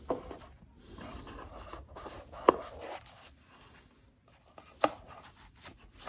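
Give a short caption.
Hands handling a small cardboard watch box: scattered rustling, scraping and light taps as the lid comes off and the foam pad is lifted out.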